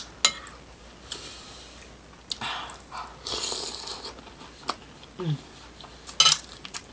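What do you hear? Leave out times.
Close-up eating sounds: chewing and crunching through chili with a crisp topping.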